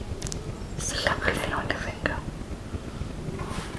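A person whispering for about a second, starting about a second in, after a couple of faint clicks.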